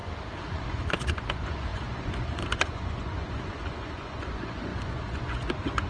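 Steady wind rumble on the microphone with the rush of open water, and a few sharp clicks and taps from fishing tackle being handled as a rod is cast.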